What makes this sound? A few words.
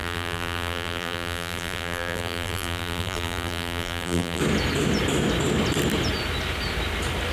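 ambience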